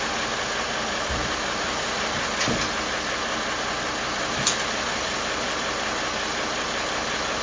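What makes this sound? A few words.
diesel engine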